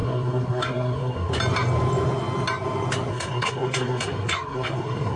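Long steel bars clanking against a belt-driven centrifugal casting mould on its rollers: about a dozen sharp metallic knocks at irregular intervals, quickest in the middle, over the mould drive's steady low drone.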